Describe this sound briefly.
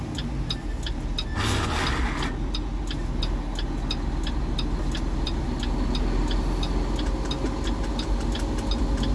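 Truck engine running, heard from inside the cab as it pulls out of a gravel lot and onto the road.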